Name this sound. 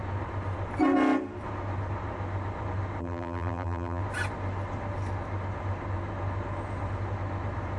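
truck engine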